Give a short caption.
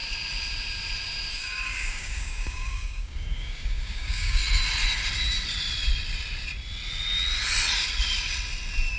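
High-pitched whine of an RC car's dual brushless electric motors on a speed run.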